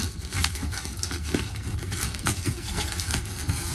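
Paper and cardboard mailer packaging crinkling and rustling as it is unwrapped by hand, a dense run of quick crackles.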